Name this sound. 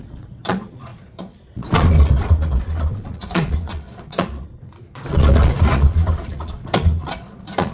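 snowmobile engine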